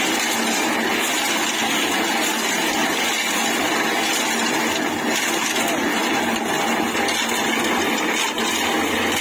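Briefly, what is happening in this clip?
Half-bag tilting-drum concrete mixer running steadily on its 2 HP single-phase electric motor, the drum turning.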